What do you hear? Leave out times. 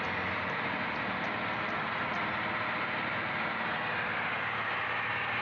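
A small wooden fishing boat underway at sea: its engine running steadily under a loud, even rush of wind and water past the hull.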